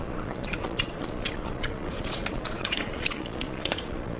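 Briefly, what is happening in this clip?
Close-miked chewing and biting of cooked shrimp, with irregular crunching of shell throughout.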